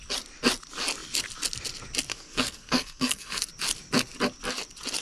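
Knife cutting a fish being filleted along the backbone: a run of short, sharp cutting strokes, several a second, at an uneven pace.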